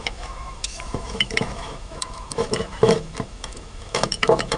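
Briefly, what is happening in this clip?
Handheld metal jar opener prying at the metal screw lid of a glass jar.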